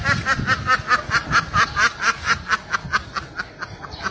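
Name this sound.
duck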